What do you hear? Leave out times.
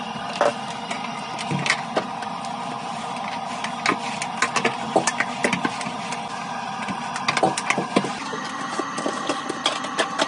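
Cleaning products and tools being handled: plastic bottles and a caddy knocked and set down, and a wipe and mop in use, giving many short clicks and knocks over a steady background sound.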